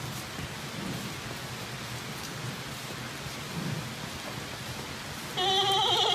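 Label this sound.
panda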